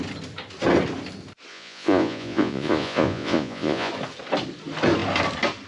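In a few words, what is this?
dump body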